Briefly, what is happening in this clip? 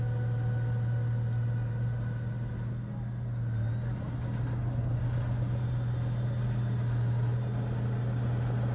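Heavy earthmoving machinery's diesel engines running steadily with a constant low hum.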